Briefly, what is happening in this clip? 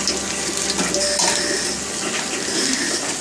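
Cheese sticks frying in hot oil in a wok.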